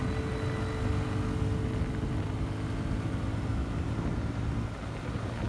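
Motorcycle engine running at a steady road speed, with wind rushing over the microphone as it rides.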